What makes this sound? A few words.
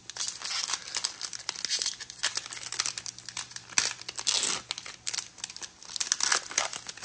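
foil wrapper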